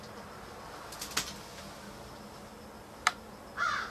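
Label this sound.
crow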